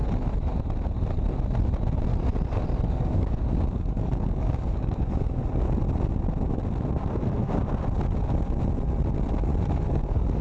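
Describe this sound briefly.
Wind rushing over the microphone, with road and engine noise from a motorcycle cruising steadily at highway speed.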